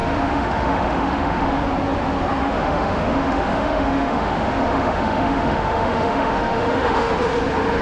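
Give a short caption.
Inside the cabin of a Kelana Jaya line LRT train running on its linear induction motors: steady rolling noise with a motor whine.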